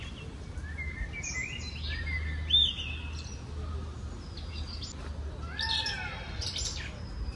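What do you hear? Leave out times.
Songbirds chirping and singing in the trees, short calls and quick sweeping phrases overlapping throughout, over a low steady hum.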